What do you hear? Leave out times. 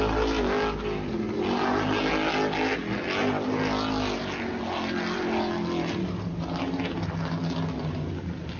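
Offshore racing powerboats' engines running at speed out on the water, a steady drone of several engine tones that shift in pitch.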